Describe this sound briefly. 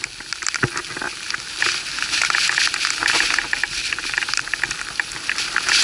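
Skis hissing through deep powder snow, rising and falling as the skier descends.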